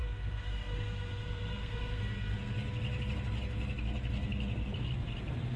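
Deep, steady rumble of car engines running. A faint high buzz comes in briefly about halfway through.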